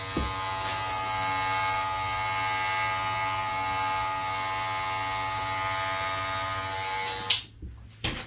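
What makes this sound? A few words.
hair clipper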